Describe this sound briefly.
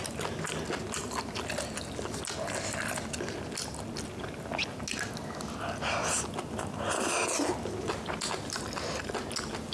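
Close-miked chewing of rice and kimchi: wet mouth sounds and crunchy bites in scattered bursts, with small clicks between them.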